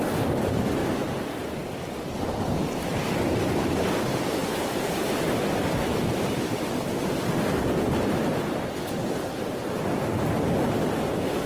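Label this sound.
waves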